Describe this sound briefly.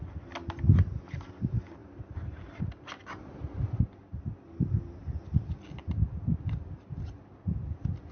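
Handling noise from unpacking a phone box: irregular soft bumps, with a few sharp clicks and scrapes of card and plastic, as a paper card insert is lifted out of the box tray and handled.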